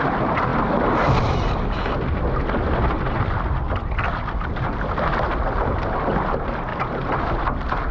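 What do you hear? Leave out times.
Strong wind rumbling on the microphone over rushing water as a Nacra 15 sailing catamaran sails along.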